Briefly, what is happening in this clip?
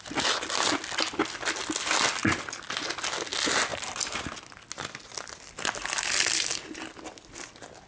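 Close-up eating sounds.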